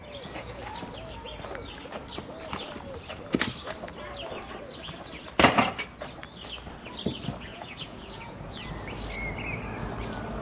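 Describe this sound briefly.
Small birds chirping in quick, repeated calls, broken by three sharp knocks.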